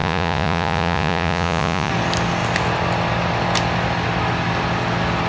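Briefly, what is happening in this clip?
Mobile crane's diesel engine running steadily while it lifts a tree trunk, an even low hum with a few faint clicks.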